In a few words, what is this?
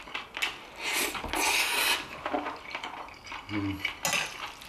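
noodle slurping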